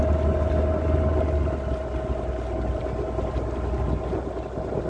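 Motorboat engine running steadily: a low hum with a steady higher tone over a wash of noise, the low hum easing slightly about two seconds in.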